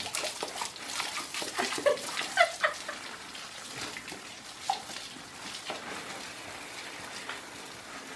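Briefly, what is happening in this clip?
Garden hose stream splashing onto a wet brick patio and onto a black Labrador that bites at the jet, with a few short dog noises now and then.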